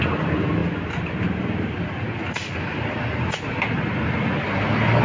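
Steady rumble of motor traffic, with a few sharp metallic clicks as a flat wrench works the headset locknut of a bicycle, about midway through.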